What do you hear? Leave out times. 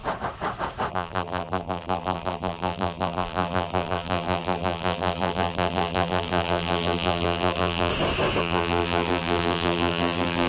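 Freight wagons of a steam-hauled train rolling past, a steady rumble and clatter of wheels on the rails.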